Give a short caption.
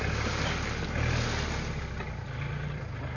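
Kubota L4018 tractor's diesel engine running steadily, working on a firebreak.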